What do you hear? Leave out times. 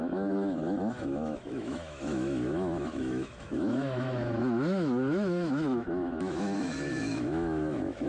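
Yamaha YZ85 two-stroke dirt bike engine being ridden hard, its revs rising and falling again and again as the throttle is worked on and off.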